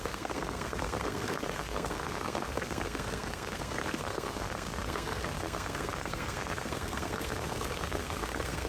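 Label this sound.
rain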